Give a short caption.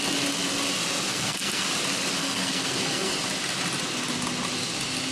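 N scale model trains running on the track.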